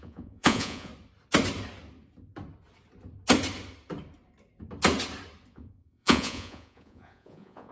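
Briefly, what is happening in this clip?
Pneumatic stapler driving 1.25-inch staples through a thin plywood ceiling panel into the rafters overhead.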